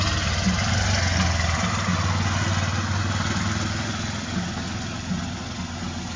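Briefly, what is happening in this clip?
A motor vehicle's engine running nearby, a low steady hum that grows gradually fainter.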